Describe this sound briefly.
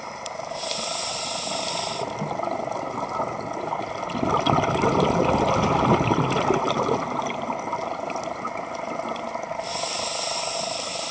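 Scuba diver breathing through a regulator, heard underwater.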